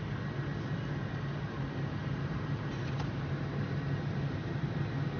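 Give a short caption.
Tractor engine running at a steady drone, heard from inside the cab.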